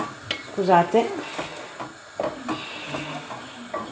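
Wooden spoon stirring a meat sauce in a stainless steel pot, clacking against the pot several times.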